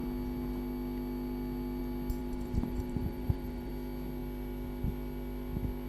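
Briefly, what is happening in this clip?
Steady electrical mains hum made of several steady tones.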